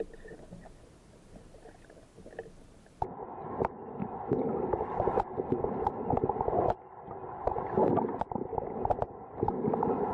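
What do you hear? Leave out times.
Underwater sound picked up through a camera's waterproof housing: a muffled wash of water with many short clicks and knocks.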